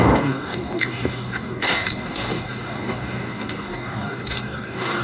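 Tableware during a meal: a dull knock at the very start, then a few light clinks of chopsticks and spoons against porcelain bowls and plates, spaced a second or so apart.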